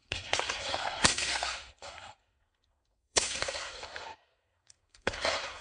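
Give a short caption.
Shotgun shots at clay targets.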